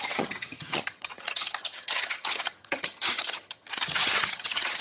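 Foil blind-box bag and cardboard box being handled: a run of irregular crinkling and rustling as the box is opened and the foil pouch pulled out and squeezed, with a short pause about two-thirds of the way in.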